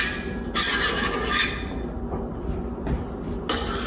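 A spatula scraping cake batter out of a stainless steel mixing bowl into a metal cake pan: a tap, then three short squeaky scrapes, the last near the end.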